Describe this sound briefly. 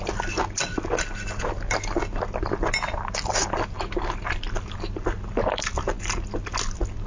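Close-miked eating.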